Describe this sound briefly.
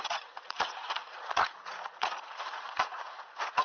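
Dry bamboo leaves and twigs crunching and snapping as a cut bamboo pole is dragged through the leaf litter underfoot, with many sharp cracks and knocks.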